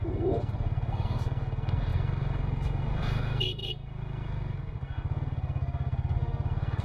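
Motorcycle engine running steadily while the bike is ridden, with a short horn beep about three and a half seconds in.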